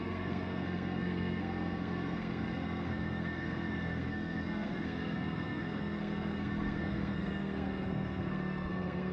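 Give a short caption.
Stomp pit bike's YX 160cc single-cylinder four-stroke engine running at mostly steady cruising revs.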